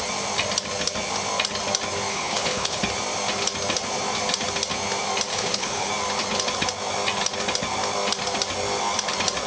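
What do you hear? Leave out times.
KitchenAid Artisan stand mixer running steadily, its motor hum carrying a fast, even ticking as the beater turns a soft dough in a glass bowl. This is the butter stage: softened butter is being worked into the dough a few small pieces at a time while the mixer runs.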